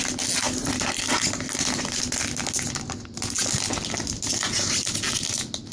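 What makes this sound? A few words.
foil wrapper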